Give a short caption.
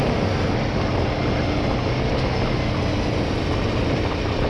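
ATV engine running under way.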